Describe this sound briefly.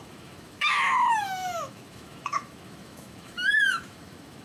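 Baby squealing.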